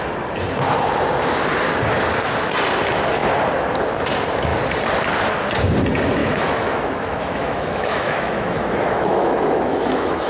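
Hockey rink game sounds: skates scraping on the ice, with a few sharp knocks of the puck, sticks and players against the boards, the loudest a deep thump about five and a half seconds in.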